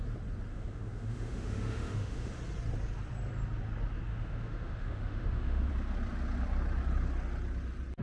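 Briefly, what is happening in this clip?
City street traffic: motor vehicles passing with engine and tyre noise.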